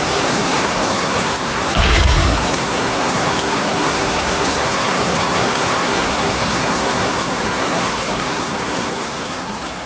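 Steady heavy rain, with one loud low boom about one and a half seconds in, and fading out near the end.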